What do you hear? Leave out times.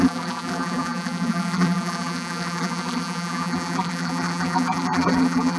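Volvo EC25 mini excavator's diesel engine running steadily while the machine works its bucket against a lump of concrete.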